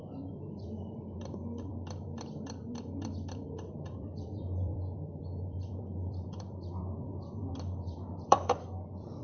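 Pump oil can clicking as its pump is worked to squirt oil onto a foam motorcycle air filter: a quick run of about four to five clicks a second for a couple of seconds, a few more clicks later, and two louder clicks near the end.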